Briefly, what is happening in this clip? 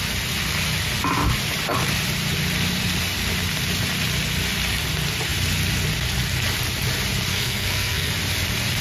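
Diced vegetables sizzling in oil in a frying pan, stirred with a silicone spatula: a steady frying hiss.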